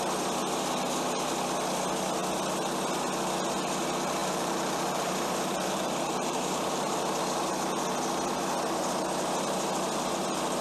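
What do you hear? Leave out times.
Woodland Mills HM126 portable bandsaw mill running steadily, its small gasoline engine driving the band blade through a maple log.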